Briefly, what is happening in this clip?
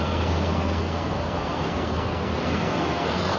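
City street traffic: vehicles passing.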